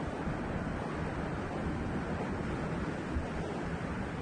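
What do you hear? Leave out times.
Hurricane wind and rain blowing steadily and hard, with wind noise on the microphone.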